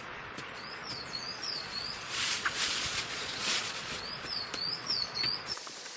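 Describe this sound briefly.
A wooden stick being jabbed and scraped into soil to bore a small tunnel through the earth.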